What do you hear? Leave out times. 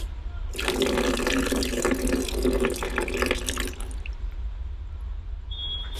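12 V DC brass solenoid valve on a barrel spigot, cycled by a relay: a click.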